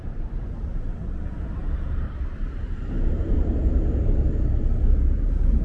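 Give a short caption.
A motor vehicle passing.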